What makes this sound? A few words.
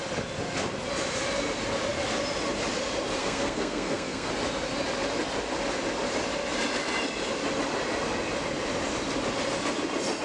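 freight train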